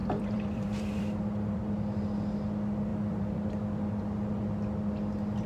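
Steady low machine hum, unchanging throughout, with a brief faint hiss about half a second in.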